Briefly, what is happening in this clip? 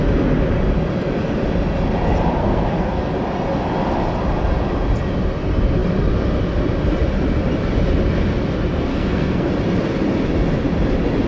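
Union Pacific manifest freight train rolling past, a steady rumble of wheels on rail.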